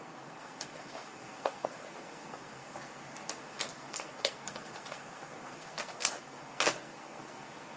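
Scattered small plastic clicks and taps as a sixth-scale action figure is posed and fitted onto its toy light cycle, about seven in all, the loudest two near the end, over a faint hiss.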